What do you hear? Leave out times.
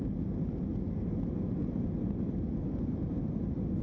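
An airliner's engines heard from inside the passenger cabin during the takeoff roll: a steady, loud low rumble with a faint steady hum on top, holding level throughout.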